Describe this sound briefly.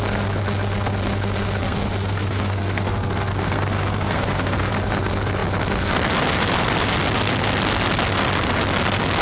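A hovering drone's motors and propellers humming steadily, heard through heavy wind buffeting on the onboard microphone.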